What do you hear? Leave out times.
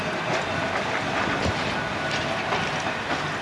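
Vintage single-deck tram No. 631 running past on street track and moving away, its wheels clicking over the rail joints with a thin whine.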